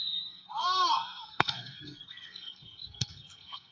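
A referee's whistle blows once, a steady high note lasting about a second. A player then shouts, and the volleyball is struck twice, sharp hits about a second and a half apart.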